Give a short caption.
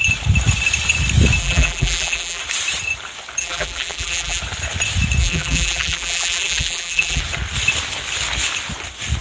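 Walking through tall dry grass: rustling stalks and footfalls.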